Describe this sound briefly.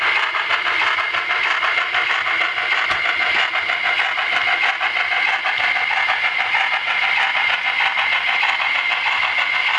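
Model train running on the layout: a steady high whine with rapid clicking of wheels over the rail joints.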